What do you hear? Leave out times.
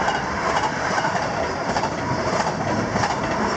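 Container wagons of a long intermodal freight train rolling past close by: a steady rumble and clatter of steel wheels over the rails.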